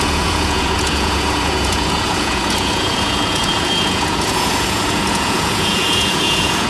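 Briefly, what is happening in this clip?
Wood lathe running steadily and loudly while a hand chisel, braced on the tool rest, cuts into a spinning wooden leg.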